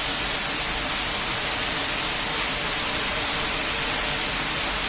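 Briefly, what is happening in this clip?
Heavy rain pouring steadily onto a street, trees and parked cars: a constant, even hiss with no breaks.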